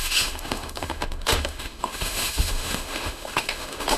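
Hands opening and handling a cardboard trading-card box: rustling and crinkling with a few scattered sharp clicks and knocks, the sharpest about one and a half seconds in.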